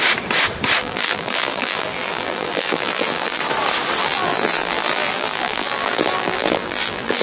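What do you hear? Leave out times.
Water sprayer misting a bee swarm.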